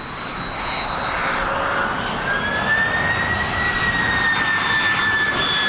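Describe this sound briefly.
Airbus A330-200 jet airliner on landing approach passing low overhead.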